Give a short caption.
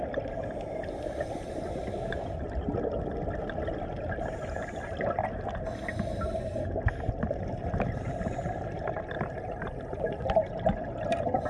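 Underwater sound of a scuba diver breathing through a regulator.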